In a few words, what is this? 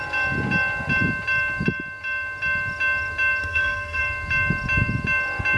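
crossing bell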